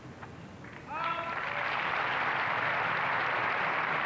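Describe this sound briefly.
Tennis racket strikes on the ball during a rally.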